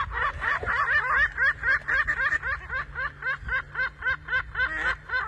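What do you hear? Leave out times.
Waterbirds calling.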